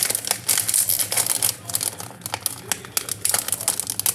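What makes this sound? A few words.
snack bag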